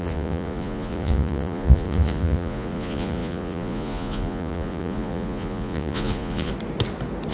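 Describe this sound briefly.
Clear plastic cup and thin film lid of a pickled sumomo (plum) snack crinkling and crackling as they are handled and the seal is peeled back.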